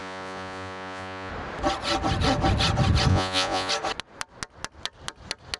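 Hand saw cutting through a wooden beam: quick, rhythmic back-and-forth strokes start about one and a half seconds in. Near the end they give way to a fast run of short, sharp, separate strokes.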